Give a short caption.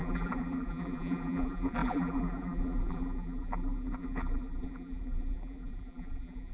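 Wind rumble and running noise on a camera on the roof of a moving trolleybus, next to the trolley poles on the overhead wires, with scattered sharp clicks and knocks.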